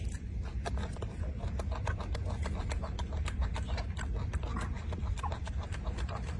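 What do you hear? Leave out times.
Golden snub-nosed monkey chewing a peeled orange: a quick, irregular run of wet clicks and smacks over a steady low rumble.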